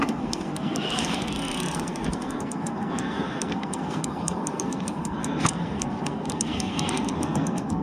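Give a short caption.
Ultralight spinning reel clicking irregularly while a big hooked trout is played, over a steady rushing noise.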